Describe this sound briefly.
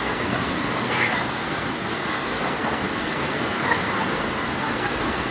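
Steady rush of water pouring down a natural granite rock slide, with a few brief distant shouts and voices of people sliding in it.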